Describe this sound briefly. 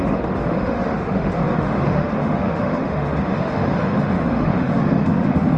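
Mil Mi-26 heavy helicopter hovering low: a loud, steady din of its big rotor and twin turboshaft engines, with a low uneven pulsing from the rotor underneath.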